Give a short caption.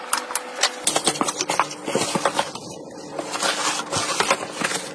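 Close-up handling sounds of PC parts: rapid clicks and snips of flush cutters trimming plastic cable ties, taps of hardware, and crinkling of plastic packaging, over a faint steady tone.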